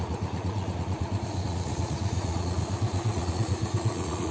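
Royal Enfield single-cylinder motorcycle engine idling with a steady, even beat.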